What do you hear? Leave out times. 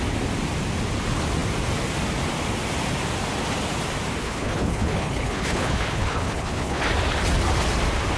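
Thunderstorm at sea: a steady rush of heavy rain, wind and waves, broken by repeated sharp cracks and a couple of deep rolling rumbles of thunder.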